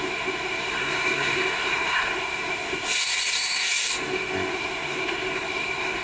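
Scuba diver breathing through a regulator underwater: one loud hissing breath about three seconds in, over a steady background hiss.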